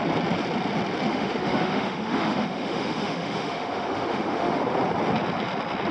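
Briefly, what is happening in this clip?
Wind rushing over the camera microphone of a paraglider in flight: a steady, loud rush of air that swells and eases slightly.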